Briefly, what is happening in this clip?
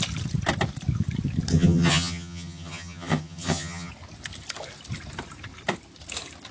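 Sea water sloshing against the hull of a small outrigger boat, swelling and fading, with wind on the microphone and scattered light clicks and knocks.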